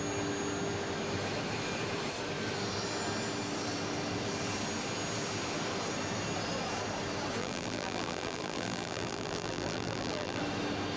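Steady, loud machinery noise of a trade-show hall, with a constant low hum running under it.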